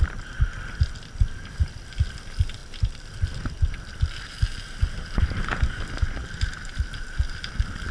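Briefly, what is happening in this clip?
Mountain bike being washed with a garden hose, water spattering on the frame close to the camera.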